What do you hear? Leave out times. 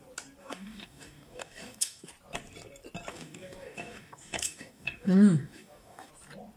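Close-up chewing of a raw vegetable salad of cucumber, tomato and red pepper, with scattered small crunches and clicks of pieces being picked from a plate.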